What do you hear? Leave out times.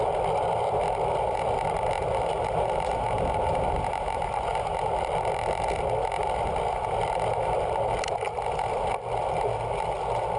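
Steady rushing wind and road noise on a bicycle-mounted camera's microphone while riding in a racing pack, with a few brief knocks.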